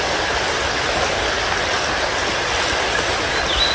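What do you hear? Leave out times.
Steady rush of a creek, an even hiss.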